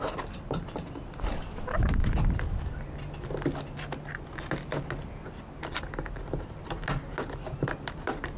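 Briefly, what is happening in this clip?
Sulphur-crested cockatoos' beaks clicking and cracking seeds and tapping on the wooden board and the plastic seed box.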